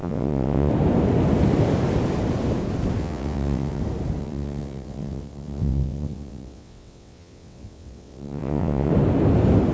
Clean Ocean Waves Foley
I created this foley by smoothly touching the microphones windshield!
It works perfectly!
Hope you find it useful!
beach, coast, coastal, sea, seaside, shore, surf, water, wave, waves